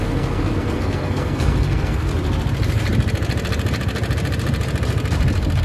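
Yamaha Aerox scooter engine running with a loud, rapid, even chopping noise, the 'helicopter' sound. The mechanic suspects a fault in the crankshaft or connecting rod.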